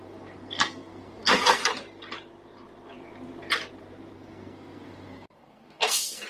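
Mini excavator's diesel engine running steadily as it digs, with three short, sharp bursts of noise over the top. The engine sound cuts off abruptly about five and a half seconds in, followed by a quieter stretch and one more short burst.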